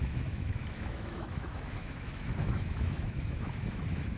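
Wind buffeting the microphone over the rush and splash of water along the hull of a small wooden sailboat under way in a breeze. It is a steady low rumble of wind with a hiss of water, and no single event stands out.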